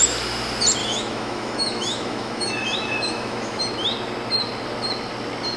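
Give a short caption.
Steady outdoor hiss.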